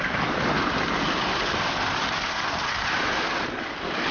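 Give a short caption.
Ski edges carving and scraping across snow, hissing in surges that rise and fall with each turn, over low wind buffeting on the microphone.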